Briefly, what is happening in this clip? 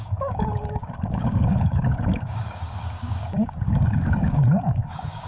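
Scuba diver breathing through a regulator underwater.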